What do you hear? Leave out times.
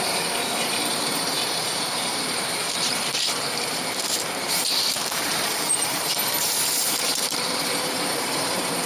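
Model train rolling along the layout's track with a steady running rattle of wheels on rails.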